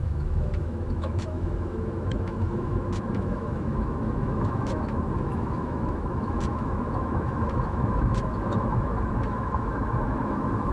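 Engine and road noise inside a car's cabin as it picks up speed out of a turn, then cruises steadily along the road.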